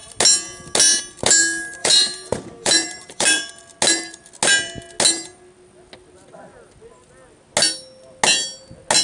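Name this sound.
rifle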